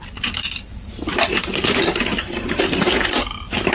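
Hands rummaging through nail supplies: a run of rustling and crinkling with light clicks and taps, starting about half a second in.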